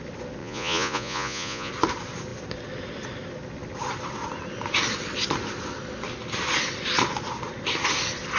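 Pages of a photobook being turned and smoothed down by hand: a series of soft papery swishes and rustles, several over a few seconds.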